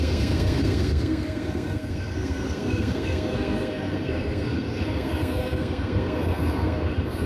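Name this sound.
freight train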